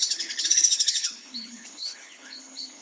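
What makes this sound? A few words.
guira cuckoo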